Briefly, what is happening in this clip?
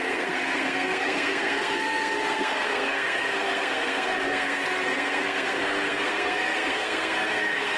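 Car engine and road noise heard from inside the car while driving.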